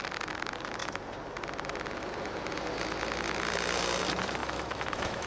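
Coach bus in motion, heard from inside the cabin: engine and tyre-road noise with a low steady hum, swelling to its loudest about halfway through and easing off again. A scatter of small clicks and rattles runs through it.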